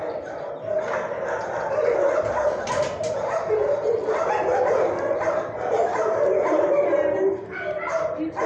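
Dogs in a shelter kennel barking and yipping over one another in a continuous din, with whimpers mixed in. One sharp click sounds about three seconds in.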